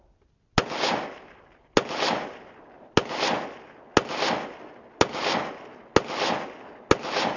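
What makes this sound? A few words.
rifle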